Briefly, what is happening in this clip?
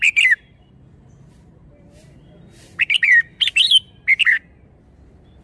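Red-whiskered bulbul singing short bursts of quick, fluty warbled notes.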